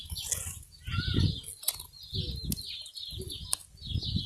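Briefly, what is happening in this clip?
Outdoor garden ambience: birds chirping, with many short high chirps all through, under low thumps and rumbles of the handheld camera being moved.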